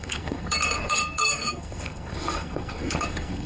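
Metal spoons clinking against ceramic soup bowls: several light clinks, some with a short ringing tone, bunched between about a half and one and a half seconds in.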